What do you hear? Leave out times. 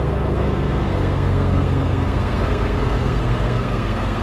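Heavy truck engine running close by while the truck moves off and turns.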